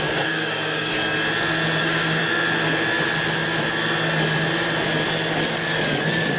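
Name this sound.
string trimmer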